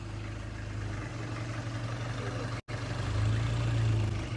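A steady low engine hum, like an engine idling, with a brief dropout just before three seconds in.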